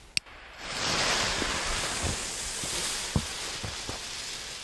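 A click about half a second in, then a steady hiss from a lit firecracker fuse burning down, slowly getting weaker, with a few soft thuds underneath.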